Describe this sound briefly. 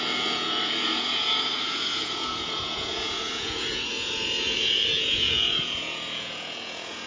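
Abrasive chop saw (metal cut-off machine) cutting through a steel channel section: a loud, steady, high grinding screech.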